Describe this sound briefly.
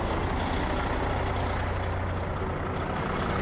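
Tractor-trailer's diesel engine idling steadily with a deep, even hum.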